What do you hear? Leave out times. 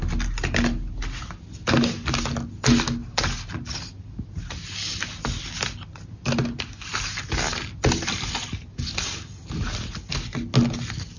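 Thin plastic film wrappers on bars of plasticine crinkling and tearing as they are peeled open by hand, in many quick crackles.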